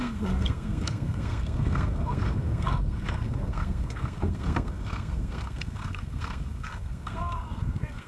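Hoofbeats of several polo ponies galloping on turf, a quick irregular run of dull beats, with brief shouts from the riders now and then.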